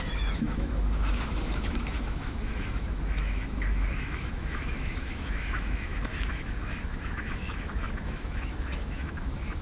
Johannes Kepler Universität Linz, Linz, Österreich - teich
universität linz, teich